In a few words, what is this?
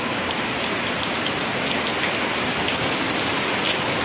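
rain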